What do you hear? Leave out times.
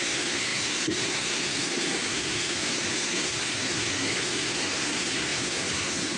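N gauge model freight trains, tank wagons and a container train, running past on the layout's track.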